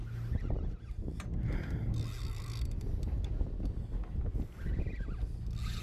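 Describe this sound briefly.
A boat's engine hums steadily, with scattered sharp clicks and knocks as a spinning rod and reel are handled.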